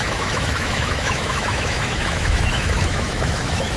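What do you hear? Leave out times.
Floodwater running and trickling over a waterlogged yard, a steady flow of water.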